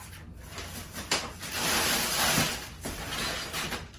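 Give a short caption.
Clear plastic wrapping around a boxed electric scooter crinkling and rustling as it is gripped and pulled.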